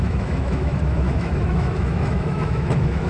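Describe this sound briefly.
Track speeder (railroad motor car) running along the rails, heard from inside its cab: a steady, loud low engine-and-wheel drone.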